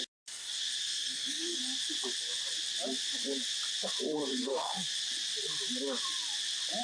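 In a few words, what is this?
insects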